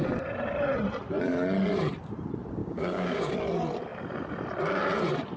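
Lion roaring: a run of deep, pitched calls coming roughly once a second.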